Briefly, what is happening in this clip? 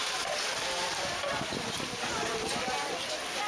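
Busy pedestrian street: passers-by talking in the background over a steady wash of outdoor noise.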